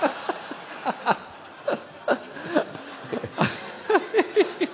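Live audience laughing, with scattered chuckles over a general murmur of laughter and a fresh wave of it about four seconds in.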